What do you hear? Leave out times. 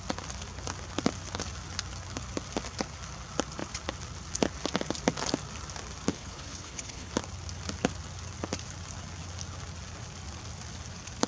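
Light rain.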